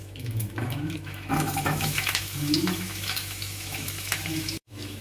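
Sliced onions sizzling and crackling in hot oil and ghee in a kadai. The sizzle starts about half a second in, as the onions go into the pan, and grows louder, with a brief break near the end.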